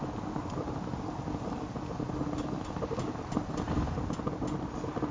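Propane gas grill burning on its lowest setting, a steady low rush with a faint hum, and sparse faint crackles and ticks from the moose tenderloin cooking on the grate.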